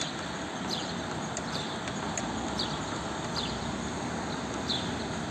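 Torx screwdriver being turned by hand to undo the screw that holds a car door's lock cylinder, giving faint clicks. Short high chirps come every half second to a second over a steady background hiss.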